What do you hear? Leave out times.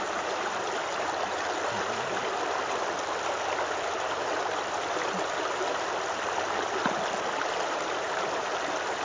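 Shallow river running over rocks: a steady, even rush of water.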